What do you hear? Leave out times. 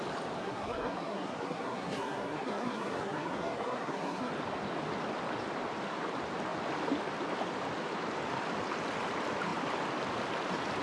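Mountain trout stream rushing over shallow riffles, a steady even wash of moving water.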